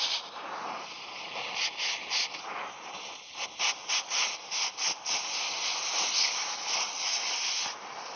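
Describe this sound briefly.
Oxy-fuel cutting torch hissing steadily as it cuts through the steel around a semi truck fifth wheel's mounting pin, with frequent sharp pops and crackles from spattering molten slag.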